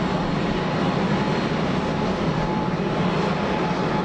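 Boeing 787-8's Rolls-Royce Trent 1000 turbofans at idle as the airliner taxis slowly. The sound is a steady rushing hum with a faint high whine.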